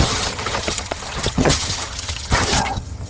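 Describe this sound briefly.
Rustling and handling noise from a phone being moved about.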